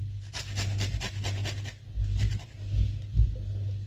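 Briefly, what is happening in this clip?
Garlic cloves being grated on a small handheld stainless-steel grater.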